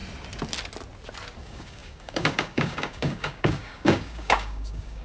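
Footsteps going down a staircase: a few light steps, then about eight quick, heavier footfalls in a row.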